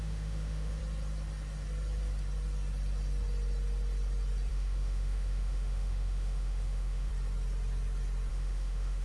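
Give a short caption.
Toyota Esquire (80-series) engine idling with a steady low hum just after starting.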